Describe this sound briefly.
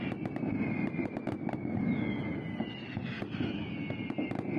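Fireworks display: a continuous barrage of bangs and crackling.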